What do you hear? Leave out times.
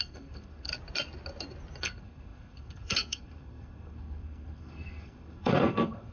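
Loose steel parts of a manual tire changer being handled and fitted together: scattered light clinks and taps.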